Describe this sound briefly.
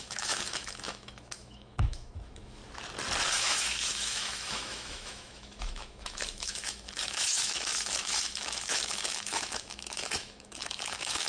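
Trading card pack wrappers crinkling and tearing as packs are ripped open and handled in the hands, in irregular bursts.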